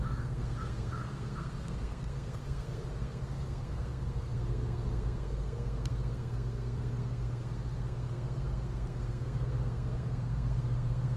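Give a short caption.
Steady low outdoor rumble beside a burning wood fire pit.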